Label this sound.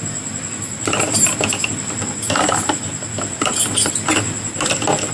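handling clicks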